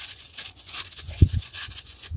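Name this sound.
handling noise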